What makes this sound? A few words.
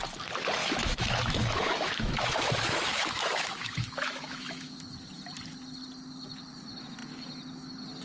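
water splashing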